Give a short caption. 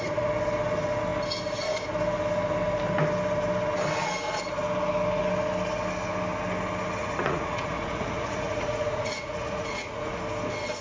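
Electric meat band saw running with a steady hum, its blade rasping briefly through goat meat and rib bone in several short cuts.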